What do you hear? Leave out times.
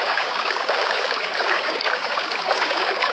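Stream water rushing over a stony bed in a steady, dense wash.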